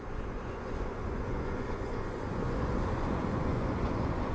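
KTM 390 Duke's single-cylinder engine running at a steady cruise, with wind and road rush on the bike-mounted microphone.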